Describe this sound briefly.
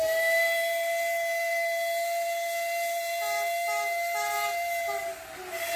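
Rail noise with faint clicks.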